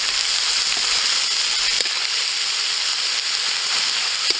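Chopped onions sizzling steadily in hot mustard oil in a metal karahi, with a few faint clicks of the metal spatula stirring them.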